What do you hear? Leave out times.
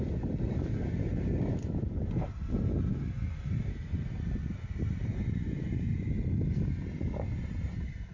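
Ford F-150 Lightning electric pickup crawling along an off-road dirt trail with low, steady tyre and cabin noise.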